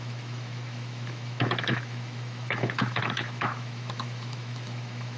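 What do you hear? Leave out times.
Typing on a computer keyboard: short runs of keystrokes, a handful at a time.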